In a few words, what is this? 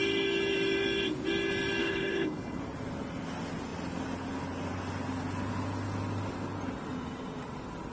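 car horn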